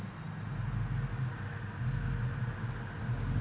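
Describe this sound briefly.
A 1965 Ford Mustang fastback's engine accelerating.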